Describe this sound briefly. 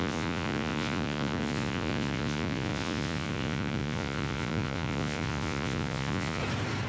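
Heavy diesel locomotive running hard as it passes close by.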